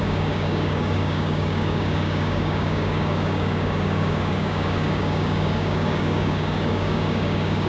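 Van's RV-12's Rotax 912 flat-four engine and propeller running steadily in flight, heard inside the cockpit as an even low drone with no change in power.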